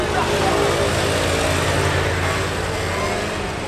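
A car's engine running close by as the car moves slowly past, a steady low hum that eases off toward the end, over street noise and voices.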